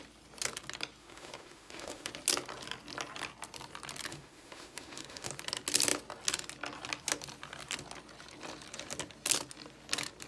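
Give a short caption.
Steel marbles rolling and clacking along the tracks of a laser-cut wooden marble coaster, with its wooden gears and marble lift clicking as it runs: a steady stream of irregular sharp clicks and clatters.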